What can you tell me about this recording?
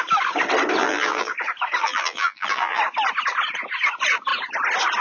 Soundscapes > Nature
Meat birds chicken feeding 06/21/2024
Feeding chickens meet birds
Feeding, farming, farm, country